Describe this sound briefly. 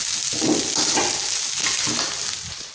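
Fried rice sizzling in a wok while a spatula stirs and scrapes it around the pan in repeated strokes.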